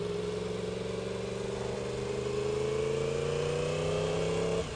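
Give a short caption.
2016 Yamaha R1's crossplane inline-four, fitted with an aftermarket exhaust, pulling at low speed.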